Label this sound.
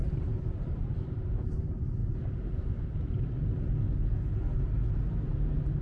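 traffic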